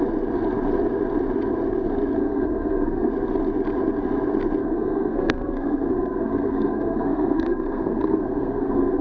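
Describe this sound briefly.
Steady muffled rumble of a bicycle rolling over brick paving, as picked up by an SJ4000 action camera riding along with it. Scattered short clicks and knocks come from bumps in the paving.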